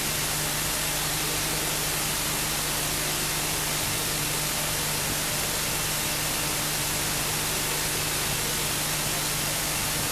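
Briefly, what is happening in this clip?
Steady hiss of recording noise with a low electrical hum under it, unchanging throughout; no other sound stands out.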